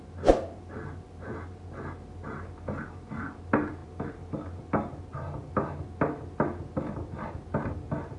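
Hand wire brush scrubbing surface rust off a steel knife blank in quick strokes, about two a second, getting stronger partway through. A sharp knock about half a second in is the loudest sound.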